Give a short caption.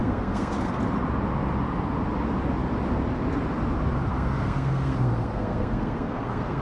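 Road traffic noise.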